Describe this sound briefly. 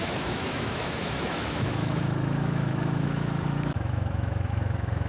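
Steady rushing of a waterfall.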